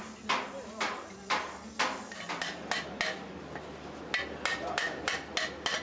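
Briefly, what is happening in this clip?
Hammer blows on copper.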